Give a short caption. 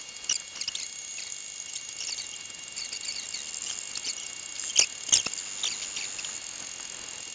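MakerBot Replicator 2 3D printer at work: its stepper motors drive the extruder head back and forth in a busy run of short high-pitched tones and ticks over a steady high whine.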